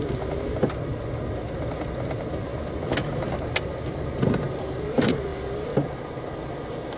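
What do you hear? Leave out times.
Car driving, with a steady low road and engine rumble.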